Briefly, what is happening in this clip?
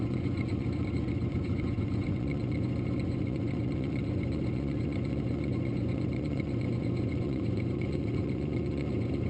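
Motorcycle engine running steadily while cruising, heard up close from the bike itself.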